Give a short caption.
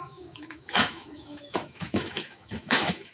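Packing tape being ripped off a cardboard box and its flaps pulled open: three sharp tearing rips with cardboard rustling and crinkling between them.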